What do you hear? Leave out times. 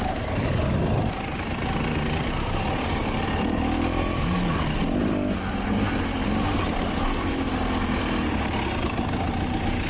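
Dirt bike engine under way on a trail, revving up and down over and over as the throttle opens and closes.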